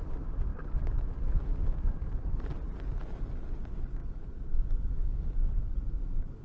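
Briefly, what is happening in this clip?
Wind buffeting the microphone in uneven low gusts, over a GMC 1500 pickup truck driving slowly past.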